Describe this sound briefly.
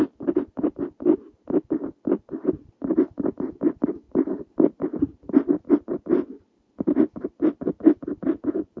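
Parker Jotter fountain pen's steel nib scratching across paper as Korean characters are handwritten, in quick short strokes.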